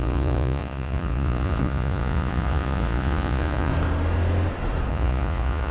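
A 2014 Honda CG 150 Fan's single-cylinder four-stroke engine running while the bike is ridden through city traffic, with steady wind and road noise. Its low engine note swells twice, at the start and again about four seconds in.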